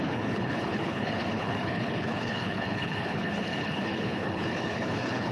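Overhead cranes running as they turn a suspended steel hull section: a steady mechanical rumble with a thin high whine over it, and a brief louder rush near the end.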